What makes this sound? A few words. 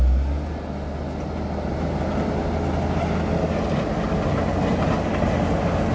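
motor grader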